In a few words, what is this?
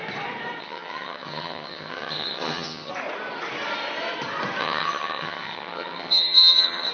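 basketball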